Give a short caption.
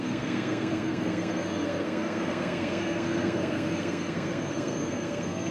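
Diesel freight locomotives, not yet in sight, working hard up a steep grade.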